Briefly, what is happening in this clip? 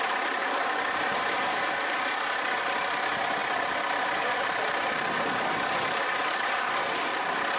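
Four-blade military helicopter flying low overhead: a steady turbine whine of several tones over the rotor noise.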